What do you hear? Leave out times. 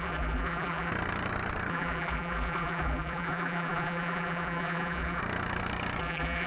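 IHC McCormick 423 tractor's three-cylinder diesel engine running steadily, its pitch holding even throughout.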